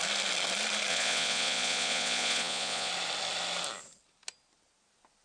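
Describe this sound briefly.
Personal blender running with its cup pressed down on the motor base, crushing ice cubes and cherries with ice cream and milk.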